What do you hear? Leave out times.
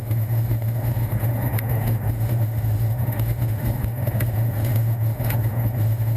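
Steady, loud low rumble of wind and road vibration picked up through a handlebar-mounted GoPro Hero 2's housing as a bicycle rolls along a wet paved path, with a few faint ticks of raindrops hitting the housing.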